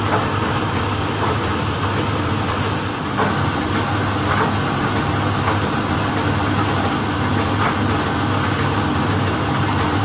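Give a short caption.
Miele Professional PT 7186 XL commercial tumble dryer running steadily in its heated drying phase, with the drum motor and heating blower humming as a load of rags tumbles in the drum. A few faint light clicks come through the hum.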